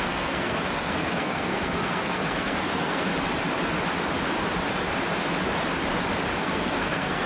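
Steady rushing noise of creek water running, even and unbroken.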